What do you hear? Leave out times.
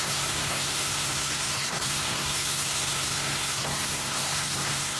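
Pan-fried tofu cubes and spring onions sizzling in soy sauce in a frying pan while a wooden spatula stirs them, with light scattered taps.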